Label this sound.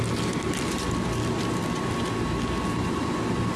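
food handling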